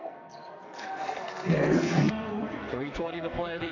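Arena crowd cheering in a loud burst about a second in that cuts off suddenly, followed by a man's voice.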